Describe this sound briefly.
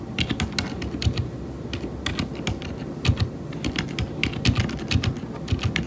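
Typing on a Royal Kludge RK92 mechanical keyboard with GamaKay Phoenix switches and PBT keycaps, its case modded with three layers of tape and PE foam: a fast, continuous run of keystrokes with a few brief pauses.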